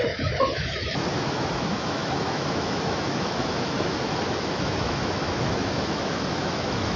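Steady rushing of a waterfall cascading, coming in abruptly about half a second in after a short stretch of other rougher noise.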